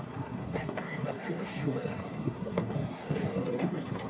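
Young children's voices chattering and squealing over steady wind noise on the microphone and the rumble of a moving cow train ride.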